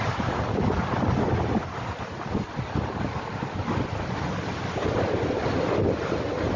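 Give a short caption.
Strong, gusty wind buffeting the microphone.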